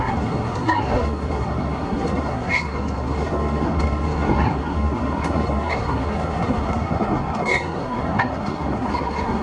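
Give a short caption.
Passenger train running: a steady low rumble with faint rattles and clicks.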